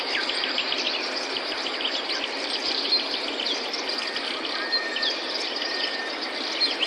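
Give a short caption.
Woodland ambience: many birds chirping in short, quick falling calls over a steady even hiss.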